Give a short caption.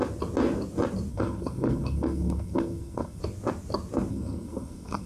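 A piece of edible chalk bitten and chewed.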